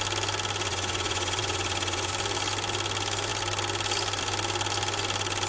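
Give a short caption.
Steady mechanical hum like a motor running, with a strong low drone and several steady higher tones that stay unchanged throughout.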